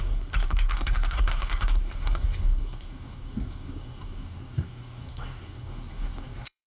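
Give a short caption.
Typing on a computer keyboard.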